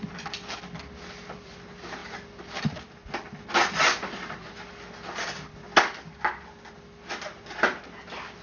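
Paper and cardboard packaging rustling and crinkling in short, irregular bursts as a toy is unwrapped and pulled from its box, over a steady low hum.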